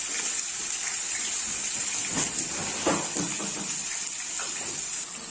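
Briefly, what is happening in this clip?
Diced beef steak sizzling in hot oil: a steady frying hiss.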